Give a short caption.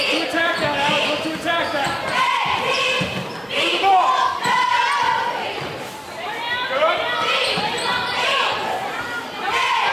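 Basketball game in a large gym: a basketball bouncing on the hardwood floor amid spectators' and players' voices calling and shouting, all echoing in the hall.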